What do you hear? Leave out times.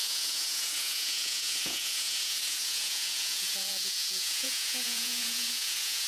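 Chicken pieces frying in a pan, a steady sizzling hiss throughout.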